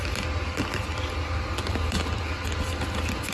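Optical disc and plastic Blu-ray case being handled: a scattering of short, sharp plastic clicks and taps as the disc is put back on the case's centre hub, the loudest about halfway in, a quick cluster near the end.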